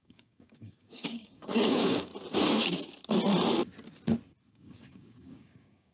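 Scraping and clattering as a trout is put into a cooler, in three close bursts, then one sharp knock a little after four seconds in.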